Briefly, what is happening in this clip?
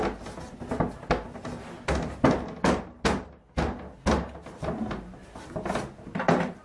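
A thin wooden back panel knocking and thunking against a walnut cabinet case as it is pushed and tapped into place by hand.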